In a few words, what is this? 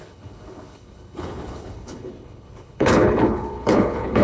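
metal grille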